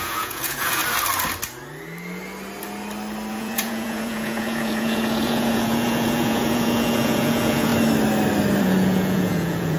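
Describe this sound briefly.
Electric centrifugal juicer's motor whining as fruit is pressed down its feed chute.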